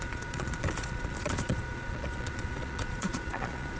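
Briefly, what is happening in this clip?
Computer keyboard typing.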